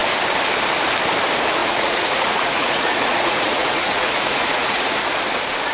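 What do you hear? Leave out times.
Waterfall rushing.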